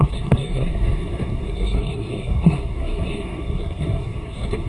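Sailing yacht underway: a steady rush of water and wind along the hull. A few sharp knocks come in quick succession at the very start, and one more comes about halfway through.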